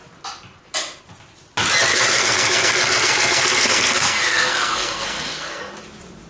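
Motor in a Hyundai HAT12 air circuit breaker starting suddenly after a few light clicks, running loudly with a rising whine for about two and a half seconds, then cutting out and winding down in a falling whine. The motor is charging the breaker's closing spring and stops when the spring is fully charged.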